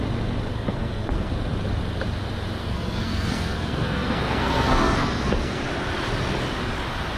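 Riding noise from a Yamaha NMAX scooter as it slows down: wind on the camera microphone with engine and road noise underneath. The sound drops out abruptly for an instant near the end.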